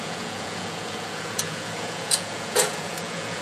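Steady low hum and hiss of background room noise, with a few faint clicks between about one and a half and three seconds in.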